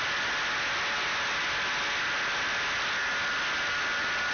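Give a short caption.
Electric motor and propeller of a Caipirinha 2 flying-wing drone heard from its onboard camera in cruise: a steady whine over a loud rush of wind and hiss, the throttle held nearly constant.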